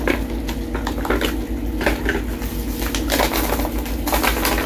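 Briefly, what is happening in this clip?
Seasoning-mix packets being torn open and handled, their paper and plastic crinkling in scattered crackles and clicks, over a steady low hum.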